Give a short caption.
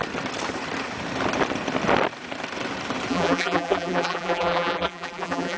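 Iceboat under sail at speed: its runners scraping over rough ice, with wind rushing over the microphone.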